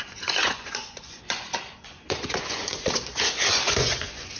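Cardboard packaging being handled: a small paper box and a cardboard shipping box rustling and scraping, with many light knocks and clicks.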